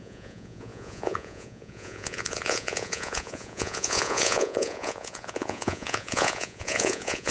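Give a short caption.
A cardboard box of Argo cornstarch squeezed and crushed in the hands.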